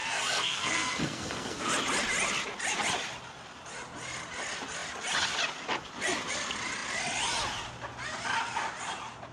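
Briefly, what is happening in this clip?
Losi Super Baja Rey 2.0 large-scale electric RC desert truck driven hard on a dirt track: the brushless motor whines, rising and falling with the throttle, over a constant crackle of tyres and dirt.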